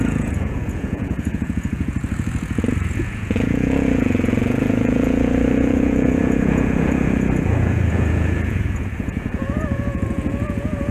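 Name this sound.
dirt bike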